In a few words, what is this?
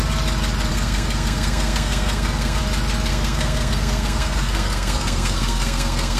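truck engine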